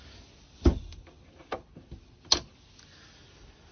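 Fiberglass deck hatch lid of a boat's forward fish box shutting with one loud thud about a second in, followed by a few lighter knocks and a sharp click a second and a half later.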